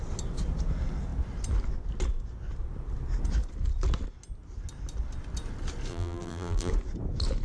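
BMX bike rolling fast over concrete, with a steady rumble and wind buffeting the rider-worn mic. The chain and parts rattle, and there are several sharp clattering knocks; the loudest, near the end, fits the bike coming down hard as it cases a small set.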